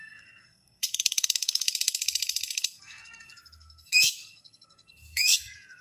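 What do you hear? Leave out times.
Lovebird calling.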